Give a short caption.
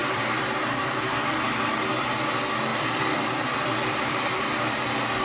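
Handheld gas blowtorch flame burning with a steady hiss while it heats a copper pipe joint for soldering.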